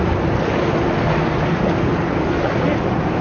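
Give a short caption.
Steady open-air noise of wind and shallow lagoon water.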